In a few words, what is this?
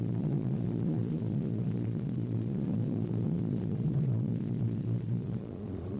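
aircraft engine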